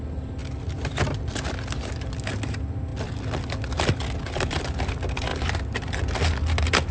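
Aluminium foil crinkling and crackling as a foil wrap is unfolded by hand, an irregular run of crisp crackles with the sharpest one near the end.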